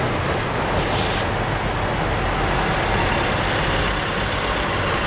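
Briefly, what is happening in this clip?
Lisbon Carris trams running along the street rails amid city traffic.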